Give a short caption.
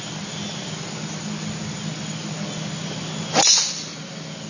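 A golf driver striking a teed ball.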